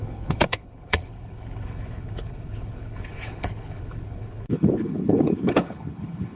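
Steady low vehicle hum with a few sharp clicks about a second in. From about five seconds in, louder rough buffeting of wind on the microphone.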